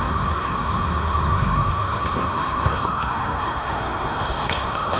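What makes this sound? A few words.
kitchen blowtorch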